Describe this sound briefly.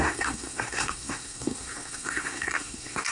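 Eating sounds: irregular chewing and crunching of rice and curry. Fingers mixing food on a steel plate make short scattered clicks throughout.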